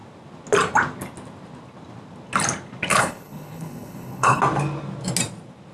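Milk splashing into a stainless steel saucepan in three short bursts, with faint room tone between them.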